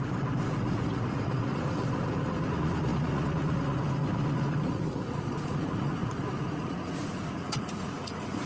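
Vehicle engine running steadily at low speed and idling, heard from inside the cabin, with a sharp click about seven seconds in and a fainter one just after.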